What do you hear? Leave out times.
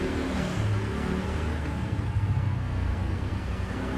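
Steady low rumble of road traffic, motor vehicles running nearby, swelling slightly now and then.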